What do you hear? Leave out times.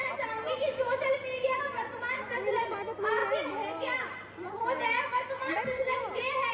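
Speech only: a girl speaking continuously into a microphone, amplified over a public-address system.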